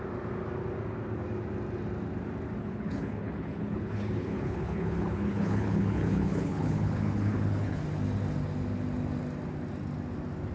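Steady low engine hum with road traffic noise, swelling slightly midway.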